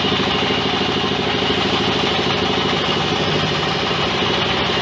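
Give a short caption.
Large vertical band saw running and ripping a long log lengthwise: a steady mechanical drone with a steady high-pitched whine from the blade cutting.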